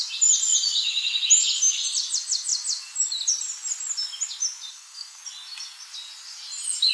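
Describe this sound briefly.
Birds singing.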